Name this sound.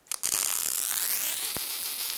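welding arc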